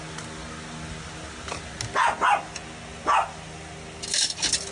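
A small dog barking in the background: a few short, sharp barks about two to three seconds in, over a steady low hum. Near the end a few quick clicks and scrapes of a spatula against the pan.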